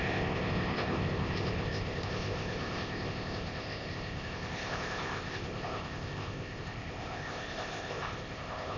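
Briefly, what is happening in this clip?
Small gasoline engine running steadily under load, driving a custom wood lathe whose cutter head mills a spinning log round and chips the wood.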